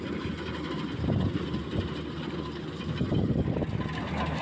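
Steady low machine hum, with a few short noisy splashing or rustling strokes about a second in and again around three seconds in.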